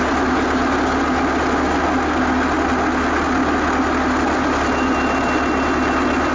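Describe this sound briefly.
Diesel engine of a mid-1970s skid steer running steadily while its loader arms work; the engine sound is loud.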